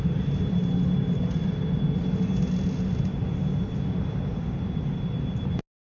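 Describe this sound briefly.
Steady low rumble of jet airliner engines taxiing outside, muffled through the terminal window glass, with a faint steady high whine over it.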